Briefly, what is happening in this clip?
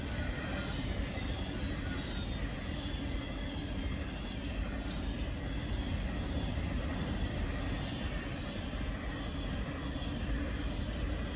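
Coal train's string of gondola cars rolling past at speed.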